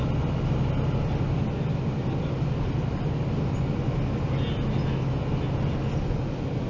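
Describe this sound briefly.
MAN NG 313 articulated city bus driving, heard from on board.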